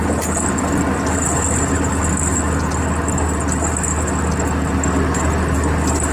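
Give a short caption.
Truck running along a road, heard from inside the cab: a steady low engine drone with road noise, small rattles and clicks, and a high thin buzz that comes and goes.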